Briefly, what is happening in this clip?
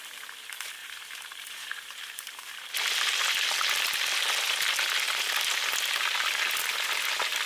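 Breaded food deep-frying in hot oil.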